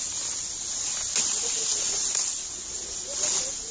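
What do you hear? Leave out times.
Machete chopping at a harvested cassava plant.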